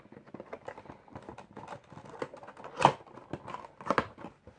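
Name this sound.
cardboard box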